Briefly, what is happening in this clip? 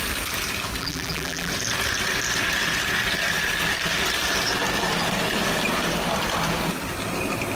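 Model railway trains running: small electric locomotive motors whirring steadily, with wheels clicking over rail joints and points.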